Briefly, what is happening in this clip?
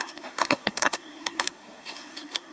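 Handling noise from a smartphone being moved and plugged into its charger: scattered sharp clicks and knocks, a few of them louder, over a faint steady hum.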